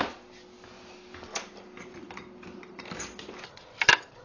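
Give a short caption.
Hard objects being handled: an irregular clatter of sharp knocks and clicks.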